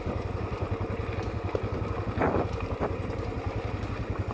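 Royal Enfield Classic 500's single-cylinder engine running steadily with an even low pulsing beat, with wind rumbling on the microphone.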